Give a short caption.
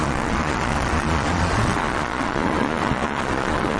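City street traffic.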